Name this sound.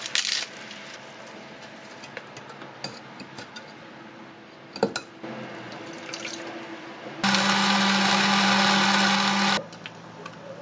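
blender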